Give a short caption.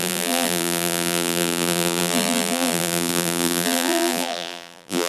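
Motor-driven cloth buffing wheel running against the fret ends and edge of a bass guitar fingerboard, its pitch wavering up and down over a steady hiss.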